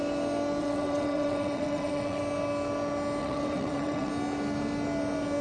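A QueenBee Pro CNC router running: its 2.2 kW water-cooled spindle gives a steady high whine, while the stepper motors' whine slides up and down in pitch several times as the axes speed up and slow down.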